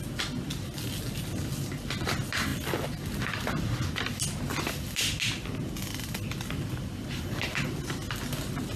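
Rustling and crackling of a diamond-painting canvas and its paper cover as it is handled and smoothed flat on a table, with a few sharp crackles, the loudest about four and a half seconds in.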